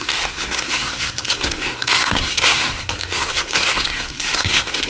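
A hiker's footsteps crunching on the dirt and leaf litter of a forest trail, a step roughly every half second.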